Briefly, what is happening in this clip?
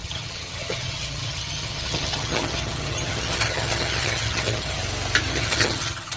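John Deere tractor's diesel engine running steadily while it pulls a disc-harrow banana-stem cutter through banana plant residue.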